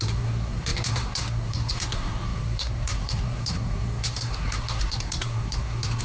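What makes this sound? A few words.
keyboard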